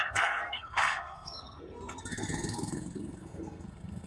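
Two short, loud sharp sounds about a second apart near the start. Then a small motorcycle engine runs past at low speed and fades.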